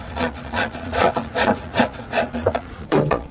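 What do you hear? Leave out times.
Corrugated flexible hoses of a diesel heater, the combustion-air inlet and the exhaust pipe, being pushed and twisted onto their spigots and through the holes in the metal mounting box, their ridges rasping and scraping irregularly.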